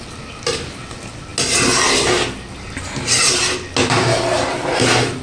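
Metal spoon stirring and scraping through boiling apricot jam in a pot. There are a few strokes, and each one starts with a clink of the spoon against the pot.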